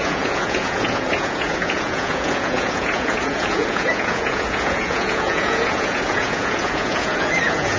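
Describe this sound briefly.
Thousands of people in a stadium crowd applauding at length, a dense, steady clapping that never lets up.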